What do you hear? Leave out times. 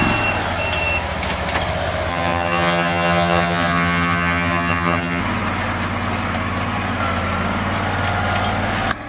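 Engine of a farm machine running steadily.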